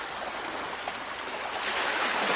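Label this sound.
background noise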